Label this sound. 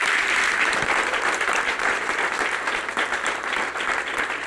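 applause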